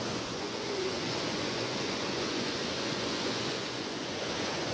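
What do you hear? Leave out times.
River water rushing and splashing over large boulders in a small waterfall, a steady, loud rush of white water.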